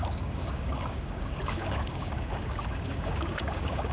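Steady outdoor river ambience: a low rumble and hiss of running water, with a few faint scattered ticks.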